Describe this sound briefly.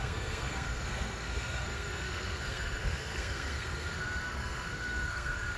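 Electric rotisserie motor slowly turning the nested stainless steel rings of a gyroscopic grill basket: a steady low rumble with a faint, slightly wavering high whine.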